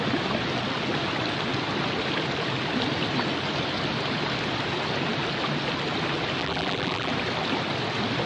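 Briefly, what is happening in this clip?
Virgin River flowing: a steady, even rush of running water with no breaks or changes.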